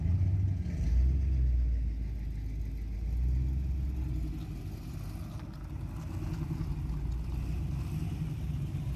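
Classic American cars, a Camaro SS V8 among them, rolling slowly past with a low engine rumble that swells for a few seconds about a second in as one goes by.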